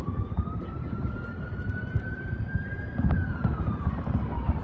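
A siren wailing slowly up and down, its pitch rising for about three seconds and then falling, over the low rumble of fireworks shells exploding; a sharper bang comes a little past halfway.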